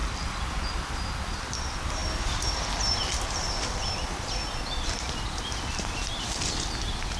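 Outdoor rural ambience: a steady low background rumble, with a bird chirping a run of short high notes in the middle.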